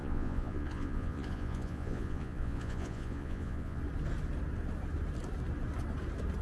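City street ambience: a steady low rumble of road traffic, with light clicks scattered through it. The sound cuts in abruptly just after the start.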